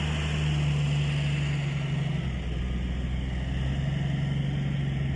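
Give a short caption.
A motor vehicle's engine runs steadily with a low hum.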